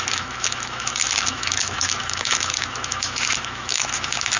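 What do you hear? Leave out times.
Foil Pokémon Sword & Shield Fusion Strike booster pack wrapper crinkling and tearing as it is ripped open by hand, in many irregular sharp crackles.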